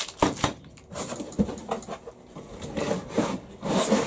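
Unpacking noise: a few sharp knocks in the first two seconds as the plastic-wrapped stand legs are set down on a bench, then rustling and scraping of plastic and cardboard from about three seconds in as the baskets are lifted out of the box.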